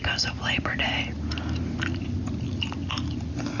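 Close-miked gum chewing: soft wet mouth clicks and smacks, a few sharp ones scattered through, over a faint low hum.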